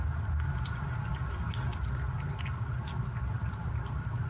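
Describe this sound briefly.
A cat chewing pieces of shrimp: scattered small clicks over a steady low hum.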